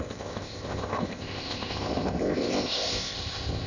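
Drift trikes rolling and sliding down the asphalt, their plastic-sleeved rear wheels scraping in a rising, noisy swell that peaks a little past halfway, over a steady low engine hum.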